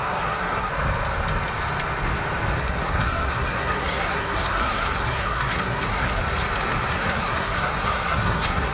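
McCormick X7.621 tractor's six-cylinder engine running steadily under load as it pulls a mounted cultivator through the soil, with a thin whine over the engine's drone.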